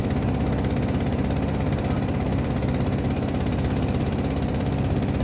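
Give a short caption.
Engine of a wooden motorboat running steadily under way, a constant low drone heard from on board.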